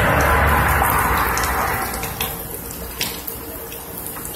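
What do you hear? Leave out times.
Battered flounder fillets frying in a pan of oil.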